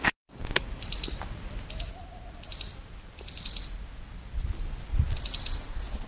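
Insects chirping in short, high, pulsing trills, about five of them a second or so apart, over a low rumble that is loudest shortly after a break just under half a second in. Faint footsteps on a dirt path come before the break.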